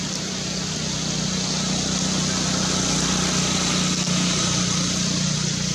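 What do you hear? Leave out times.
A motor engine running steadily.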